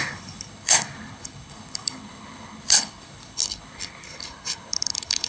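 Two sharp clicks about two seconds apart, then a run of faint small clicks and rustles: small objects being handled on a table.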